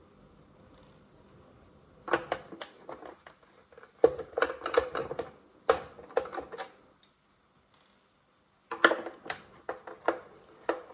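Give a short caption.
Hand screwdriver backing small screws out of the plastic housing of an iRobot Roomba i3 robot vacuum: short bursts of rapid clicking and rattling, plastic and metal against each other, with pauses between the bursts.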